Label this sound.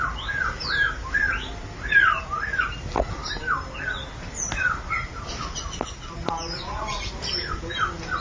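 magpie-robin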